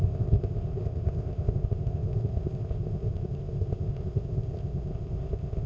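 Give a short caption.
Gravel bike rolling along a gravel road: a steady low rumble of tyres on gravel and wind on the GoPro microphone, with faint scattered clicks of stones.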